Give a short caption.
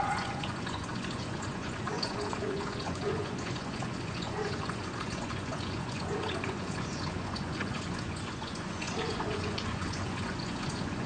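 Garden pond water trickling steadily, with scattered small plinks of drops.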